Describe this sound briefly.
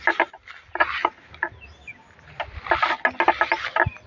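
Footsteps and rustling through grass in three short bursts of crackling, with faint insect and bird chirps between them.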